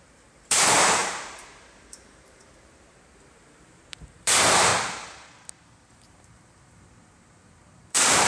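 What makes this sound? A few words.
pistol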